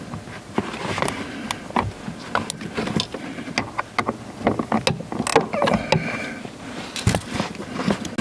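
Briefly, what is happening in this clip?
Irregular clicks, knocks and rattles of hands working at a heater blower motor under a car's dashboard as its wiring harness plug is handled and pushed onto the motor.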